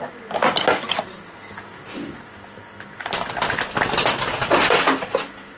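Rapid, dry clicking and scratching close to the microphone from a young parakeet on the shoulder, nibbling and clambering. A few clicks come at the start, a short cluster about a second in, and a dense run of about two seconds past the middle.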